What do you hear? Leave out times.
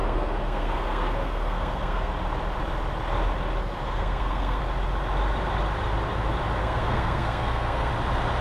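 Semi-truck's diesel engine running steadily at low speed, with tyre noise on slushy, snowy pavement, heard from inside the cab.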